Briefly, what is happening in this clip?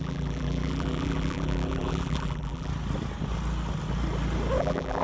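Motorcycle engine running steadily while riding along a road.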